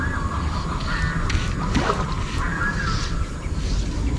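Repeated short, harsh bird calls, several in a row, over a steady low rumble.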